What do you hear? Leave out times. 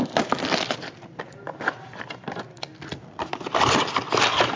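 Plastic shrink-wrap crinkling as it is torn off a sealed trading-card box, and the cardboard box being handled and opened.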